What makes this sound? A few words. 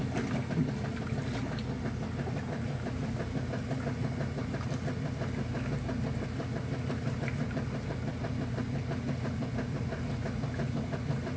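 washing machine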